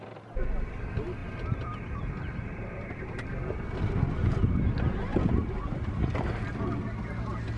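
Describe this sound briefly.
Safari minivan engine running at low speed over rough, rutted ground toward a stream crossing, with repeated knocks and rattles from the jolting body.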